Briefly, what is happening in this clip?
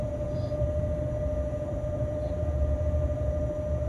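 Freight locomotive cab interior noise: a steady low rumble under a constant mid-pitched hum.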